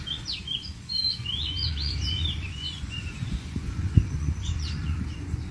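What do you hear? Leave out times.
Small birds chirping in quick clusters of short, high notes, again and again, over a low rumble that is the loudest sound.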